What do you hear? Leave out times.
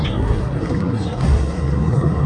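House sparrows chirping in short, quick, high chirps.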